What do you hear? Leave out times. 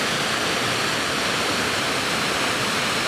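Water pouring over a low, stepped rock waterfall on a small river, a steady, even rush.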